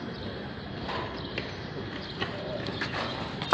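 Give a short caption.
A few sharp knocks of a cricket ball on bat and tiled paving.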